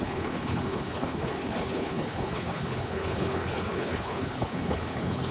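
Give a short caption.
Motorboat engine running steadily under way, with water rushing past the hull and wind buffeting the microphone.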